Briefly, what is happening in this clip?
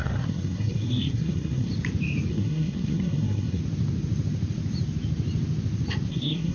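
Outdoor ambience over open water.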